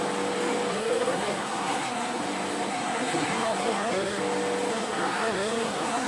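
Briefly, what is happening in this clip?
A machine running steadily, such as a fan: an even whir and hiss with a constant hum that does not change.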